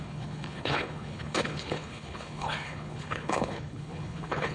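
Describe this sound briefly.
Softballs smacking into leather gloves during a catcher's throwing drill.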